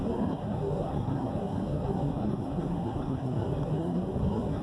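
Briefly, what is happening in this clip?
Steady road noise from inside a car at highway speed: tyres on the pavement, the engine and wind blending into a constant sound with no distinct events.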